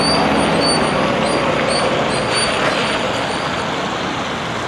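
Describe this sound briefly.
Street traffic ambience fading in: a steady wash of vehicle engines and road noise.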